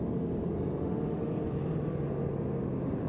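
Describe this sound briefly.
Many sportbike engines running together in a large group ride, heard from on board a motorcycle. Several engine notes overlap and rise and fall as riders throttle on and off.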